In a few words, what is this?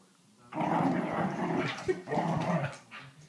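dog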